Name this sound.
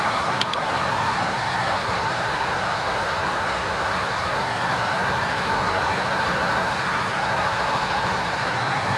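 motorcycle engine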